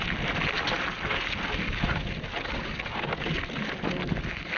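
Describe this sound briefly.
Mountain bike tyres crunching and crackling over loose gravel on a steep climb, a dense, continuous stream of small clicks over a low rumble.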